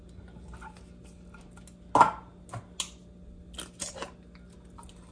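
Small cans of tomato paste being emptied into a pot of sauce: a handful of short, sharp knocks and clinks, the loudest about two seconds in.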